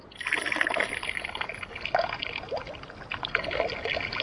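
A stream of urine from a Shewee's extension tube splashing into the water below, starting about half a second in. A higher hiss at the start of the stream fades out over the first couple of seconds.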